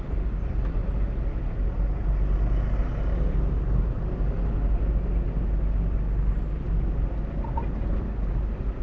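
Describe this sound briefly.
Car engine and road noise heard from inside the cabin while driving: a steady low drone.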